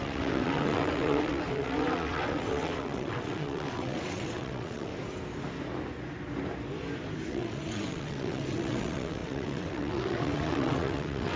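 A pack of dirt late model race cars running at speed through a turn, several V8 engines overlapping as their pitch rises and falls with the throttle. It is loudest about half a second in and again near the end as cars slide past close by.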